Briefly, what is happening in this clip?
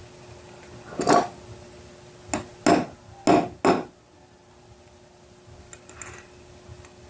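Hammer striking a punch set against a bicycle rear hub to drive out its crushed sealed bearing.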